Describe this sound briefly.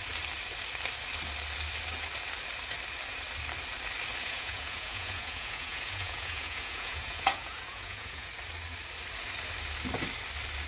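Raw chicken pieces sizzling steadily in oil in a nonstick pan, among sautéed garlic, onion, tomato and bell pepper.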